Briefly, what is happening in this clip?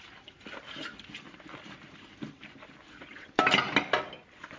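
Ceramic dishes being washed by hand in a stainless steel sink: bowls and plates clink and knock against each other in a handful of bursts, with softer handling sounds between.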